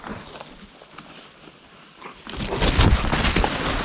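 Footsteps on the forest floor. After about two seconds of near quiet, steps and rustling start again about two and a half seconds in, with one heavy step about three seconds in.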